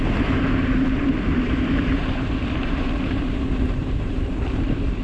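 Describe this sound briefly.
Steady rushing wind noise on the microphone mixed with the rumble of tyres on a dirt road during a fast descent.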